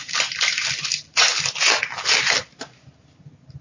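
A foil trading-card pack wrapper being torn open and crinkled by hand, in two spells, the second louder one stopping a little before three seconds in. Faint clicks of cards being handled follow.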